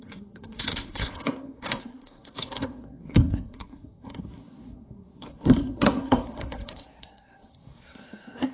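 Keys rattling and the clicks of a door being unlocked and opened, with two heavy thumps about three and five seconds in. Then a cat meows several times in short, steady calls near the end.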